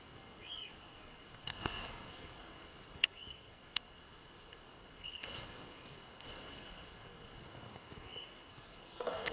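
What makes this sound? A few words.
woodpecker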